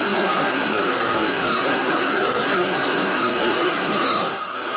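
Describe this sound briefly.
Small milling machine running.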